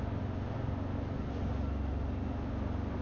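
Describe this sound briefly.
Sailing yacht's 140 hp Volkswagen marine diesel running at maximum throttle, about 2,800 RPM, as a steady low drone.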